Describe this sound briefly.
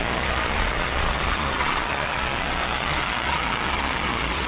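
Intercity coach's diesel engine running as the bus pulls out.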